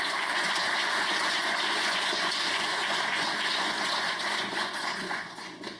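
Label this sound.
applause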